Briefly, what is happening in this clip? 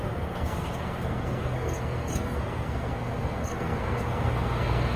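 Bus engine and road noise heard from inside the cabin while driving.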